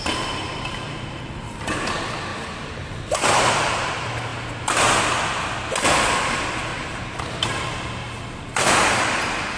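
Badminton rackets striking a shuttlecock in a doubles rally: a string of sharp hits at an uneven pace of about one every second or so. Each hit is followed by a fading echo.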